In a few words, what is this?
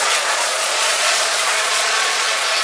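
pressure washer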